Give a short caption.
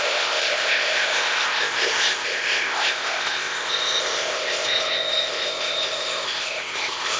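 Angle grinder grinding the edge of a steel disc-plough blade.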